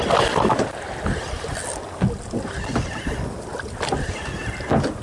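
Wind buffeting the microphone and water moving against the hull of a small outrigger fishing boat at sea, with a few scattered knocks.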